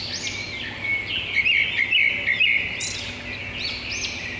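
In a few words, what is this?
bird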